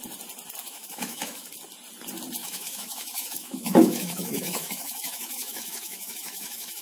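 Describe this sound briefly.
Cornflour poured from a cardboard box into a glass bowl: a soft steady hiss of falling powder.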